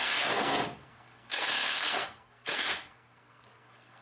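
Cordless drill running against a wooden window frame in three bursts: a first of about a second, then a second burst and a short third one, with the motor stopping between them.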